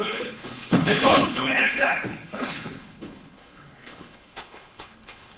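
A man's voice talking for the first half, with no words clear enough to transcribe. It is followed by a quieter stretch with a few faint clicks.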